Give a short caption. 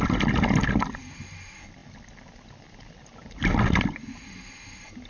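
A diver breathing underwater through a regulator.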